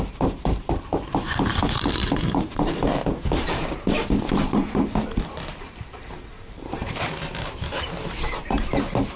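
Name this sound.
patting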